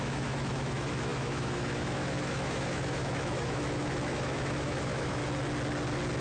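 Viking aircraft engine and propeller running loud and steady at about 2,700 rpm, heard inside the cockpit. It is still running with the lead-acid battery drained to 8 volts, the voltage at which the engine quit in this test.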